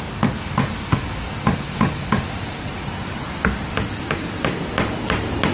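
Rubber-mallet taps on the front timing cover of a Mercedes M103 engine, about three half a second in two runs with a pause of about a second midway, vibrating the cover loose from the block.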